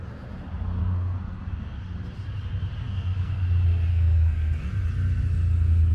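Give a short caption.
Road traffic.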